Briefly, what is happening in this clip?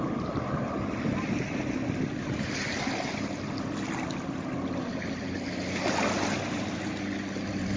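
A jet ski's engine running steadily over water, with water noise and wind on the microphone.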